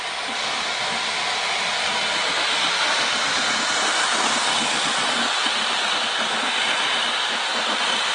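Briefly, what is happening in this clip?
Handheld drill-style paddle mixer running steadily as it stirs self-leveling cement topping in a 5-gallon pail, the mix being timed.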